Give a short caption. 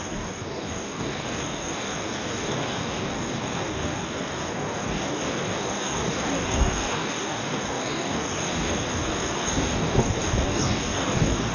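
Whitewater rapids rushing steadily, heard close up from a kayak running the rapid.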